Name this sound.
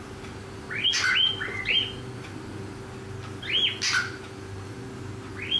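cockatiel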